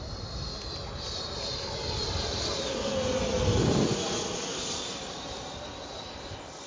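Schubeler 120 mm electric ducted fan of a Sebart Avanti XS model jet flying past: a high whine that swells to its loudest about three and a half seconds in, drops in pitch as it passes, then fades away.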